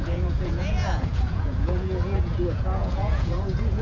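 Unintelligible voices of players calling out across a baseball field, over a steady low rumble on the microphone.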